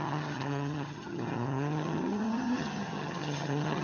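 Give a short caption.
Small rally hatchback's engine revving hard at full throttle, its pitch climbing and falling back with each gear change.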